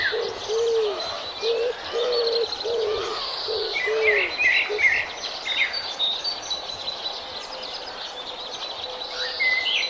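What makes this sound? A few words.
dove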